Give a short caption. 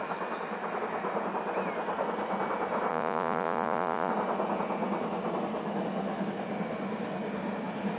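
A train running along the line out of sight.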